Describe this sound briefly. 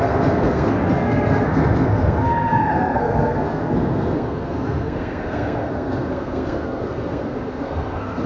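Ice arena ambience.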